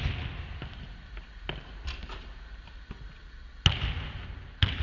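Basketball bouncing on a hardwood court: about five sharp bounces, the loudest at the start and twice near the end, each ringing out in the echo of a large empty sports hall.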